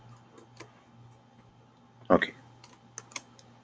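A few separate computer keyboard keystrokes and clicks, spaced out, as copy-and-paste shortcuts are pressed.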